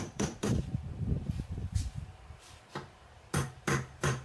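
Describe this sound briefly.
Hammer driving a wedge into the top of a wooden axe handle to lock the axe head on. A few scattered blows come first.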